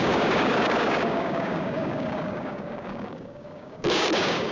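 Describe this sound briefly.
Thunder.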